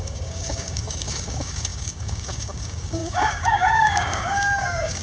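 A rooster crows once, a drawn-out cock-a-doodle-doo of about two seconds starting a little past halfway. Before it, chickens cluck softly now and then.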